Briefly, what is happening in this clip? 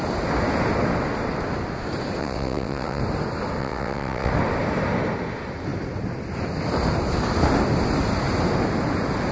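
Small ocean waves breaking and washing up a sandy shore.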